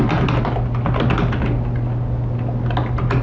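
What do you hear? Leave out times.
Typing on a computer keyboard: quick, irregular runs of keystrokes with brief pauses between them, fairly quiet.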